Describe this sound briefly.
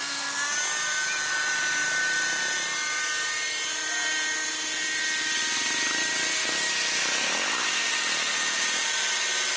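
Radio-controlled model helicopter in flight: its engine and rotor make a steady, high-pitched whine.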